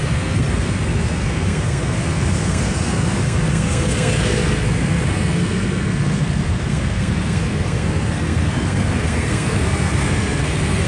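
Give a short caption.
Dense road traffic of motorcycles and cars: a steady, loud rumble of many engines and tyres passing.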